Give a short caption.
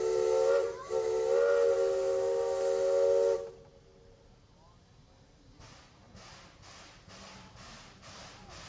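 Steam locomotive's chime whistle sounding a chord in four blasts, the last one longest.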